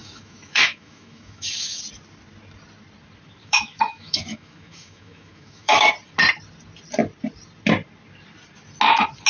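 A glass measuring cup knocking and clinking against a plastic blender jug as semolina and flour are tipped in, in several clusters of sharp knocks. A short soft hiss comes about one and a half seconds in.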